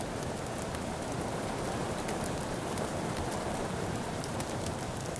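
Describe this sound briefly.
Steady rain with a wood fire crackling in a fireplace, and someone writing on paper, a scratchy sound that comes and goes.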